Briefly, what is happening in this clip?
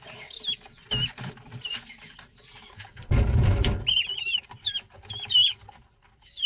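Downy ringed plover chicks giving many short, high peeping calls, overlapping one another throughout, with a few dull low thumps in between.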